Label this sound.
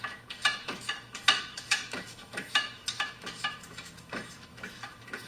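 ratchet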